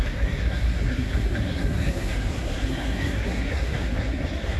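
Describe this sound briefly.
Freight cars of a long train rolling past: a steady rumble of steel wheels on the rail with clickety-clack over the joints.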